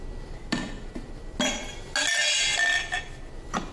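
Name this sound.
vacuum accessories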